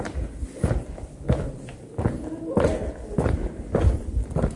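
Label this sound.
footsteps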